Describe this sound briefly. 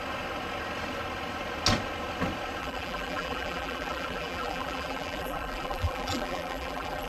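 Vehicle engine idling steadily, with a few short knocks or clicks scattered through.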